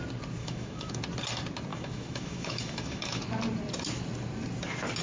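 Irregular light clicks and taps from the metal parts of a ring external fixator on a leg being handled and loosened during its removal, the loudest click about one and a half seconds in.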